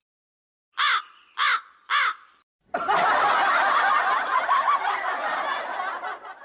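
Three short calls, each rising then falling in pitch, about half a second apart, followed by a burst of laughter from many people that fades away over about four seconds.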